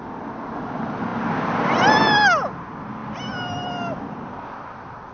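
A car drives past, its noise swelling to a peak about two and a half seconds in and then fading. Its horn sounds twice as it passes: the first honk drops sharply in pitch as the car goes by, and the second is lower and steady.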